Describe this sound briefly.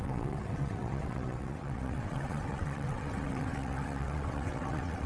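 Twin Yamaha 200 outboard motors running steadily at low speed, giving a low, even engine drone.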